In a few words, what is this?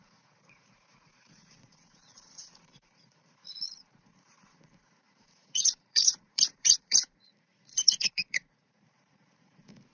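bald eagle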